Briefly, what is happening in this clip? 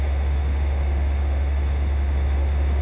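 Heavy diesel earthmoving-equipment engine working hard during a stuck haul truck's tow-out.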